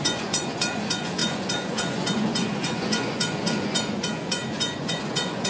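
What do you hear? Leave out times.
Freight train of covered hopper cars rolling past close by: steady rumble of steel wheels on rail with clickety-clack from the wheels. A mechanical crossing bell rings steadily over it in quick, even strokes.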